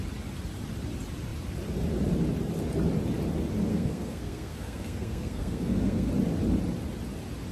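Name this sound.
thunderstorm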